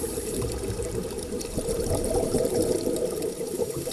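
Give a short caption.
Scuba diver's breathing heard underwater.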